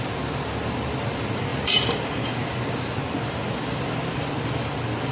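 A single sharp clink of a steel ladle striking metal cookware about two seconds in, ringing briefly, over a faint steady low hum.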